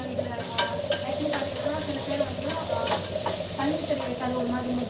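Onion and spice masala frying in oil and ghee in a steel pan, sizzling steadily, with a spoon scraping and clinking against the pan as it is stirred. The sizzle grows louder about half a second in.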